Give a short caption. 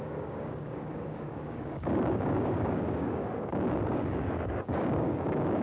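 Anti-aircraft guns firing a dense barrage on a 1940s film soundtrack.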